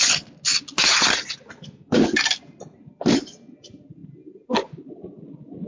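Trading cards and their cardboard packaging being handled: a few short scraping, rustling strokes of card stock sliding against card stock, the last and sharpest about four and a half seconds in.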